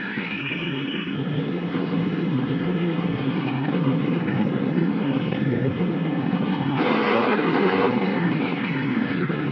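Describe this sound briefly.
Storm wind and heavy rain, rising to a steady roar, with the wind whistling in a thin, wavering tone.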